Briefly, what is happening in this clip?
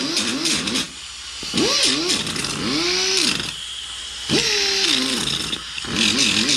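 Small pneumatic angle grinder with a sanding disc running against a turbo actuator housing, scuffing off paint. Its pitch rises and falls repeatedly over several runs.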